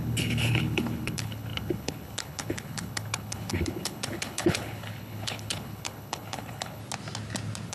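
A hand moving in shallow, clear water among pebbles and stones, making irregular sharp clicks and small ticks, about two or three a second, with a few louder ones near the middle.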